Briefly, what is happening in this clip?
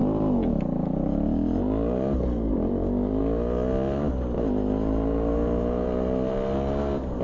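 Yamaha RXZ 132 cc single-cylinder two-stroke engine pulling away and riding on.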